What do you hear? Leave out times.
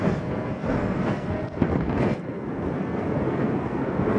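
A 50cc Booster scooter's engine running steadily under way, heard from the rider's position with wind buffeting the microphone.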